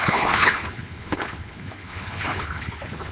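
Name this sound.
palm fronds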